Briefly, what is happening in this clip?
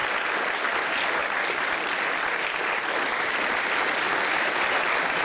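Audience applause.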